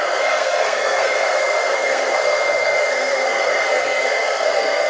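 Handheld blow dryer switched on and running steadily, a rush of air with a thin steady whine, drying wet chalk paste on a painted wooden panel.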